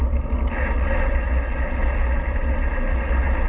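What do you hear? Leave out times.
Steady running noise of a moving vehicle, a constant hum and rush over a heavy low rumble.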